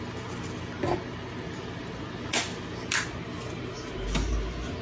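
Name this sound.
click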